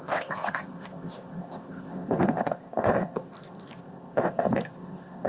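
Hands sloshing and splashing vegetables about in a plastic tub of water as they are washed, in short irregular splashes over a steady low background hum.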